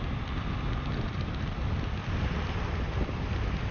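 Wind rushing over a handlebar-mounted action camera's microphone on a moving motorcycle, with the bike's engine and road noise beneath, a steady heavy rumble.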